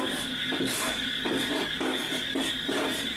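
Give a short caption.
Chalk writing on a blackboard: faint, irregular taps and short scratching strokes as an equation is written, over a faint steady hum.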